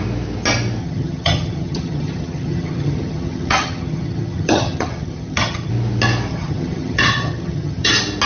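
A metal cooking spoon scrapes and knocks against a frying pan as cooked butter shrimp is pushed out into a bowl. The clanks come irregularly, about once a second, quicker near the end, over a steady low hum.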